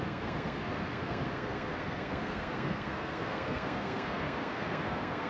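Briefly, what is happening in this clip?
Wind buffeting the microphone of a camera riding on a moving bicycle: a steady rushing noise with a low rumble.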